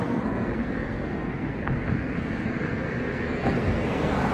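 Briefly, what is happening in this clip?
Vehicles passing one after another, each a rising and falling rush of noise over a steady traffic background.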